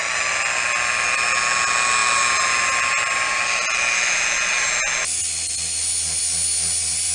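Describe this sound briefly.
Handheld rotary polisher running with its foam pad buffing compound into a wet-sanded painted fender.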